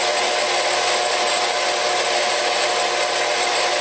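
Metal lathe spinning aluminum round stock at raised speed while a homemade cone-cutting attachment takes a slow final finishing cut: a steady hiss of cutting over the lathe's even multi-tone whine.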